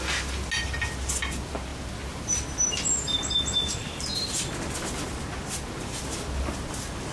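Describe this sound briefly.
Scattered clicks and knocks from work on the threaded-rod clamps holding the glued-up stem knee lamination.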